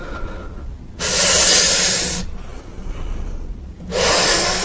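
A man breathing long, hissing puffs close to the microphone, two of them about three seconds apart, each about a second long, as he mimics smoking a cigarette.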